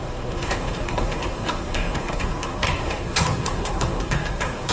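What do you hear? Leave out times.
Light scattered clicks and taps from a pen and paper being handled at a desk.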